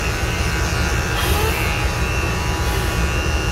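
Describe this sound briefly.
Small, inexpensive electric dog clippers buzzing steadily as they trim belly hair.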